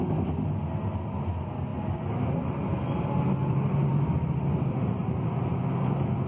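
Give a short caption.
Scania K280UB bus under way, heard inside the passenger cabin: its 280 hp Scania DC09 Euro 6 diesel and ZF Ecolife automatic drivetrain give a steady rumble.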